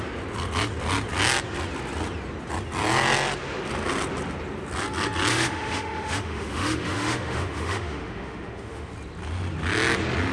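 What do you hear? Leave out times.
Monster truck's supercharged V8 engine revving up and down, with repeated sharp bangs through it.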